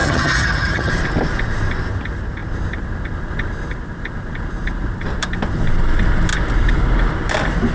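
Car driving slowly, heard from inside the cabin: low engine and tyre rumble with faint light ticks, growing louder about five and a half seconds in.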